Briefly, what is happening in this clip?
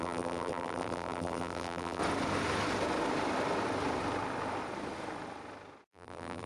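Disaster-prevention helicopter hovering low overhead: a loud, steady rotor and engine noise with a faint high whine, as a rescuer is winched up on the hoist.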